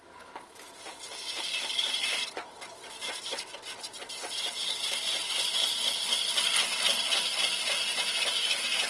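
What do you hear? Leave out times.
Gouge cutting the outside of a large wooden vessel spinning on a lathe: a steady, rough shearing of wood shavings. It breaks off briefly several times as the tool comes off the wood.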